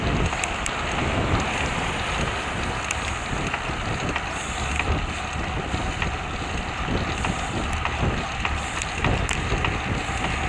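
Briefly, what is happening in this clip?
Wind noise and road rumble on a bicycle-mounted camera while riding in traffic, with a few sharp clicks.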